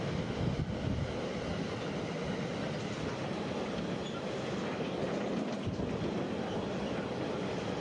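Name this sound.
freight train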